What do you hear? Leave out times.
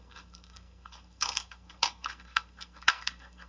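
Close-up eating of seafood-boil shellfish: shells cracked and snapped apart, with crunching and chewing, heard as a string of sharp irregular clicks and cracks.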